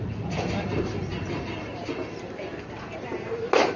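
Baseball bat striking a pitched ball once, a single sharp crack near the end, over faint background chatter.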